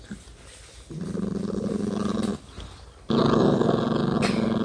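A puppy growling in long, low, steady growls, twice, while it chews on a bone and a hand reaches toward it: guarding its chew.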